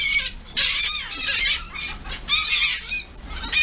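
A flock of gulls calling close by: many high-pitched, overlapping squawks repeating one after another while the birds hover for food.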